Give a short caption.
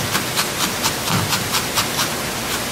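Felting needle in a pen-style handle stabbing repeatedly into wool, tacking a folded piece of wool onto a needle-felted chick's body.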